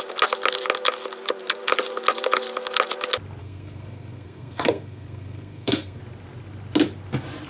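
Hands squishing and kneading a big mass of thick, mostly fluffy slime in a bowl, a quick run of wet clicks and pops. About three seconds in this stops, and the slime is pressed on a tabletop with a single sharp pop about once a second.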